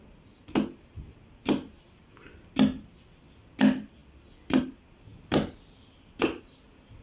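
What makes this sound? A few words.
footsteps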